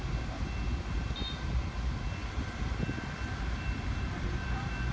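Union Pacific train led by diesel locomotives rolling across a grade crossing: a steady low rumble of the engines and wheels on the rails, heard from inside a car.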